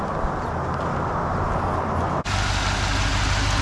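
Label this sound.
pickup truck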